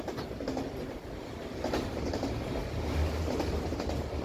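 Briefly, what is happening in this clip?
Freight cars of CPKC train 112, mostly autoracks, rolling past close by: a steady, loud rumble of steel wheels on the rails with a rapid clickety-clack of wheels over the rail joints.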